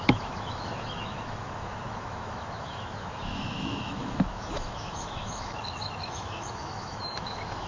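Open-air field ambience with birds chirping, the chirps busiest in the second half. Two sharp clicks, the louder just after the start and another about four seconds in.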